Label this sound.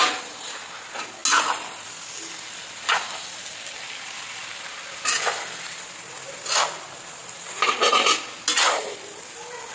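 wok spatula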